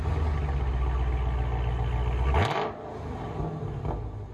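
Dodge Challenger Scat Pack's 6.4-litre HEMI V8 idling through an exhaust with the mid mufflers deleted, Dynomax Race Bullet resonators and the stock valved rear mufflers. It runs at a loud, steady idle, then gets one quick throttle blip about two and a half seconds in and settles to a quieter idle.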